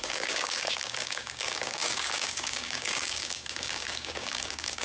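Plastic wrapper of an Oreo Cakesters snack cake crinkling as it is bitten and pulled open, a dense run of crackles that peaks about one and a half and two and a half seconds in.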